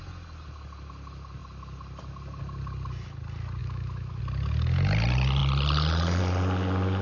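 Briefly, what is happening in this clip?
Mercedes-Benz SL (R230) engine through an all-titanium exhaust.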